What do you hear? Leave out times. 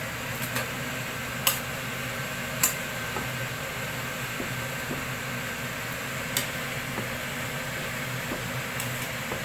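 Vegetables stir-frying in a pan: a steady hiss under a spatula working through the cabbage, with four sharp taps of the spatula against the pan.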